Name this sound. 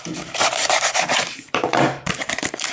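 foil wrapper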